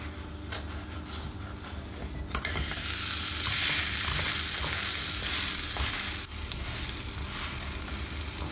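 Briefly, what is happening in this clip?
Gram-flour-battered bread slice frying in a little oil in a nonstick pan, with light taps and scrapes of a wooden spatula.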